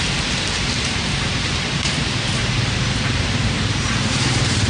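Steady hiss of rain, with a single sharp click about two seconds in and a low hum growing louder near the end.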